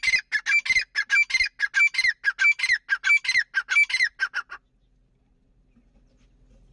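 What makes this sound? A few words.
francolin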